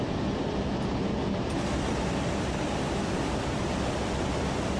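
Steady rushing noise of a Lufthansa Airbus A380 sitting on its jet engines at idle as it comes onto the stand, with a faint low hum underneath. The hiss turns a little brighter about two seconds in.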